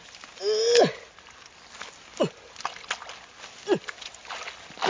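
Hands groping and splashing in shallow muddy water among grass and weeds, with scattered small splashes and rustles. There is a short vocal exclamation about a second in, and a few brief sounds that drop sharply in pitch.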